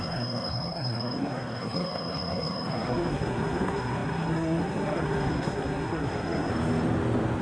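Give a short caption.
JR KiHa 110-series diesel railcars pulling in along a station platform.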